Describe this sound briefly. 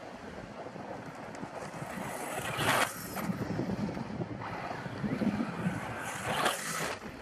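Electric RC short-course truck (HobbyKing Rattler with a Tacon 3660 3500kv brushless motor on 2S) driving over loose sand and gravel, its tyres hissing as they throw grit.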